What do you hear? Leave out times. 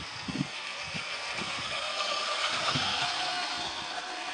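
Radio-controlled Tamiya Tundra truck driving over gravel.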